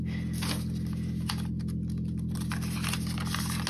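Light paper crackles and clicks as a small folded square of paper is handled and unfolded by hand, with one sharper click about one and a half seconds in, over a steady low hum.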